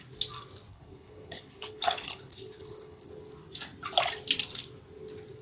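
Water splashing and dripping as it is sprinkled by hand from a small container onto the soil of a potted plant, in irregular splashes, the loudest a little before four and a half seconds in.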